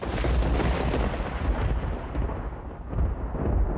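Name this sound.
boom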